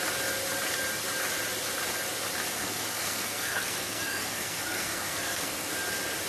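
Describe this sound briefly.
Five-colour Heidelberg GTO sheet-fed offset press running: a steady mechanical hum and hiss with a few held tones.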